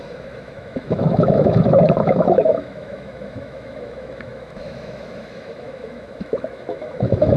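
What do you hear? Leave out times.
Scuba breathing through a regulator, heard underwater.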